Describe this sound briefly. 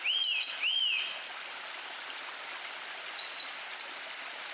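Birds chirping in short repeated calls, some high quick chirps and some arched, upswung notes in quick groups of two or three, over a steady rush of running water.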